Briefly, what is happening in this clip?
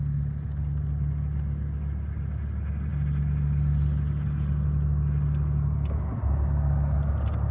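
Low, steady hum of a bass boat's electric trolling motor, stepping up and down and growing louder.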